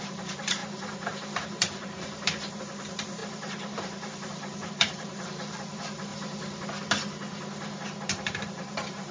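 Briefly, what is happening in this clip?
Raw ground beef sizzling in a hot frying pan while a metal spoon scrapes and taps against the pan to break up the meat, giving scattered sharp clicks. A steady low hum runs underneath.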